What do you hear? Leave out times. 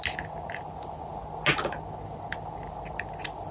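Scattered sharp clicks and taps from plastic lipstick and lip-gloss tubes being handled and their caps pulled off, about eight in all, over a steady faint hum.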